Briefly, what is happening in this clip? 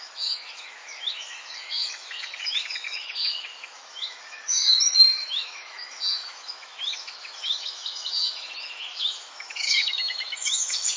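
Many small birds chirping and twittering together, a dense, continuous chorus of high-pitched chirps and quick trills over a faint steady hiss.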